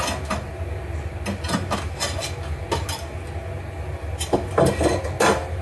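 Tools being handled and set down on a wooden workbench, including a soldering iron in its metal coil stand: a string of irregular clicks and knocks, the two loudest near the end, over a low steady hum.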